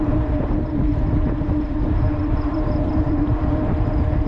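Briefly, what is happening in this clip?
Wind rushing over the microphone of a camera riding on a moving bicycle.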